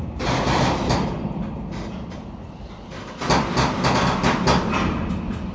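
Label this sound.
freight train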